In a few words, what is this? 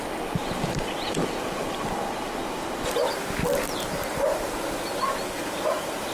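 animal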